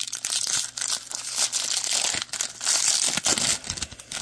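A 2018 Bowman baseball card pack's foil wrapper being torn open and crinkled by hand, with irregular crackling throughout.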